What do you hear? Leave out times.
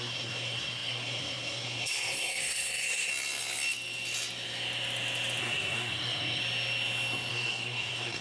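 Table saw running steadily while ripping thin strips of exotic hardwood for inlay.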